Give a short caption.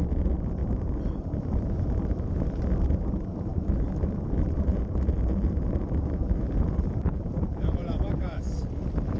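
Wind buffeting the microphone of a camera riding on a mountain bike, with the steady low rumble and rattle of knobby tyres rolling over a dirt and gravel track.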